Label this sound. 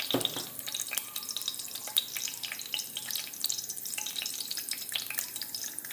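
frying oil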